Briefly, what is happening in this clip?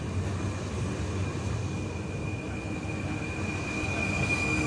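Rhaetian Railway Capricorn electric multiple units rolling slowly past close by: a steady rumble of wheels on rail.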